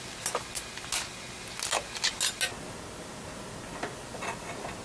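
Wire strippers and wires being handled on a workbench: a quick run of about seven sharp clicks and snips in the first three seconds, then a few faint ticks.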